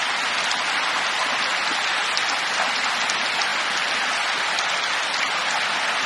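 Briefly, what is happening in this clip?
Steady rain falling.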